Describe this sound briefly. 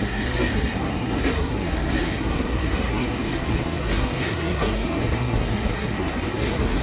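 Passenger train carriage running on the rails, a dense rumble with wheels clicking over rail joints. It eases off as the train slows into a station.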